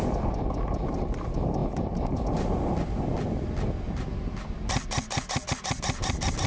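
Strong wind rumbling on the microphone throughout, with a rapid string of airsoft gun shots, about ten a second, starting about five seconds in.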